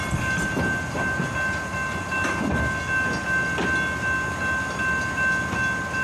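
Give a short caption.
Freight train rolling through a road crossing.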